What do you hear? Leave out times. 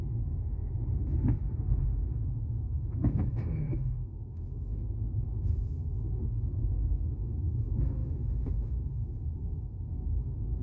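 Car driving slowly over a rough gravel road, heard from inside the cabin: a steady low rumble of tyres and suspension with occasional sharp knocks and clicks.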